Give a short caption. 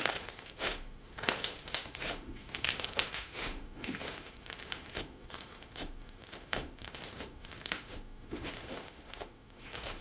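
Hands kneading, stretching and folding white slime mixed with foam beads and other bits, giving faint, rapid sticky clicks and pops.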